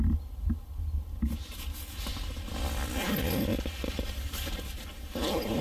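A zipper being pulled open in rasping strokes, with fabric rustling and handling bumps; the zipping is strongest around the middle and again near the end.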